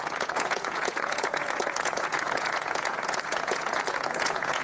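Audience applauding, many hands clapping steadily and densely.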